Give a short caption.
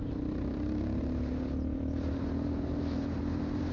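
Yamaha Raptor 700R ATV's single-cylinder four-stroke engine running under way, holding a nearly steady engine speed.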